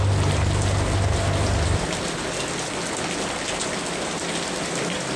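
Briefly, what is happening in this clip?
Steady heavy rain falling on the ground, roofs and trees.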